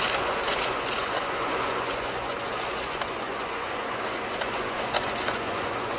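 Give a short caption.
Car tyres rolling on a concrete-slab highway at highway speed, heard from inside the cabin: a steady road roar over a low hum.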